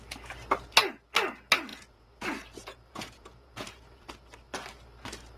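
Paper being torn apart by hand in a series of sharp, quick rips, about two a second.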